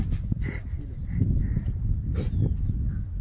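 Several street dogs making short yelps and barks, over a steady low rumble.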